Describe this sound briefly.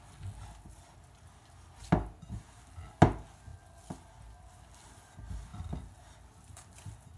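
Pizza dough being kneaded by hand in a glass mixing bowl: soft, low pressing and rustling of the dough, broken by about seven sharp knocks against the bowl at uneven intervals.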